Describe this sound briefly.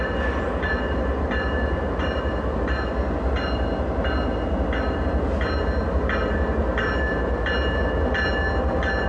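Two GE diesel freight locomotives, led by CP ES44AC 8951 with an AC4400CW behind it, hauling a grain train toward the listener. The engines give a steady drone that grows louder as they approach, over a regular clicking of wheels passing over rail joints.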